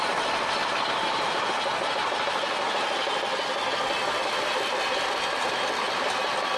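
Shantui crawler bulldozer working: its diesel engine running steadily under the clatter of its steel tracks. The sound fades in just after the start.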